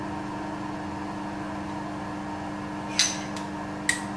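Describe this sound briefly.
Milling machine running with a steady hum.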